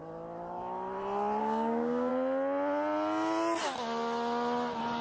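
Triumph Daytona 675 sport motorcycle's three-cylinder engine under hard acceleration, its pitch rising steadily, then dropping sharply as the bike passes close by about three and a half seconds in and holding a steady note as it pulls away.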